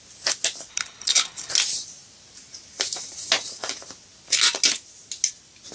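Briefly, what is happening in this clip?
Sheets of paper being handled and sorted by hand: irregular bursts of rustling and sliding as the sheets are picked up, shuffled and laid down, with brief pauses between them. There are a few sharp taps.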